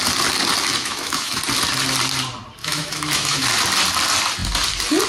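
Cardboard box flaps and stiff plastic clamshell packaging rustling and crinkling as they are handled, with a short lull about halfway through.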